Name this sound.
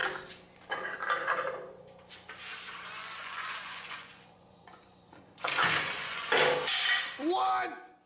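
toy saw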